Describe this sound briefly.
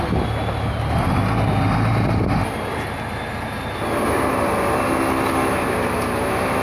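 Loaded sand tipper truck's engine running.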